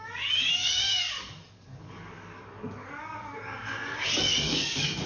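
Domestic cat yowling loudly twice while held down for wound treatment: a rising-then-falling yowl, then a longer, harsher one, the sound of a distressed cat protesting at being restrained.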